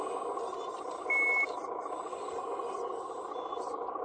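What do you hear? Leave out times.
Radio-controlled Cat wheel loader running, its engine-like drive sound rising and falling in pitch as it moves.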